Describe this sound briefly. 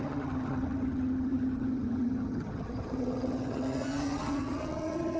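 A 1000cc sportbike engine heard from onboard at high revs on a race track, its pitch rising and falling with the throttle through a series of corners.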